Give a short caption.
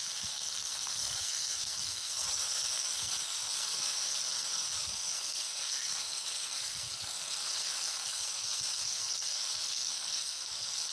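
Masala-coated tuna slices shallow-frying in bubbling oil on an iron griddle.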